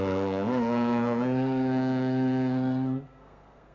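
A man singing in Carnatic style into a microphone, holding one long vowel note that bends briefly in pitch about a second in and then stops just after three seconds in, leaving a faint steady background hum.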